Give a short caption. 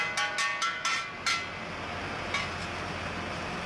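Metal scraper blade rapping against the steel cylinder of a silver electrolytic recovery machine to knock off the recovered silver deposit.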